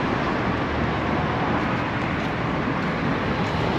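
Street traffic noise: a steady wash of passing cars.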